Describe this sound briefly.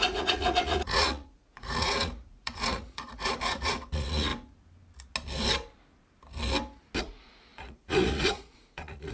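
Hand file rasping across the steel of an adjustable wrench part held in a vise.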